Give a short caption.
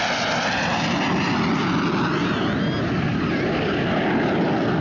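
Aermacchi MB-339 PAN jet trainer flying past, its Rolls-Royce Viper turbojet running loud and steady. The jet noise starts high and hissing.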